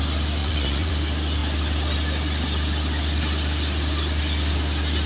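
Fire hoses and riser landing valves discharging water in high-pressure jets during a fire-protection system flow test: a steady rushing hiss of the sprays, over a steady low mechanical hum.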